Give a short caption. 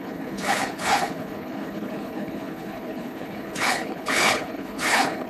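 Einhell BT-GW 150 MIG welder's wire feed motor whirring in short bursts as the torch trigger is pressed to feed new wire through.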